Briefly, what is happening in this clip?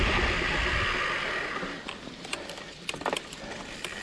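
Fat-bike ride over a wet, rooty trail: a steady rush of wind on the microphone mixed with tyre and drivetrain noise.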